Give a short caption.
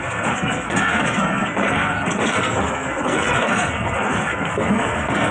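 Passenger coaches of the Karakoram Express rolling past as the train departs, a steady rumble of steel wheels on rail with frequent irregular clacks as they cross the rail joints.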